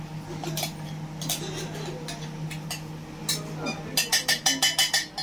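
Spoon clinking and scraping against a metal container while powder is spooned in, ending about four seconds in with a quick run of about ten sharp taps, over a steady low hum.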